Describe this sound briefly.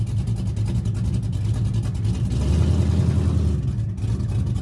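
Small-block Chevy V8 of a 1979 Chevrolet Malibu running loud at idle and revved in short blips several times.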